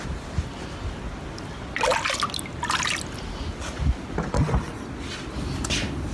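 Handling noise from a phone camera being picked up and set back in place: a brief burst of rustling and scraping, then a sharp knock about four seconds in as it is set down, with a few lighter taps.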